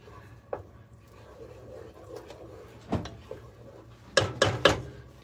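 Wooden spoon stirring in a metal saucepan of soup, with a few scattered knocks against the pan and a loud run of three or four knocks about four and a half seconds in.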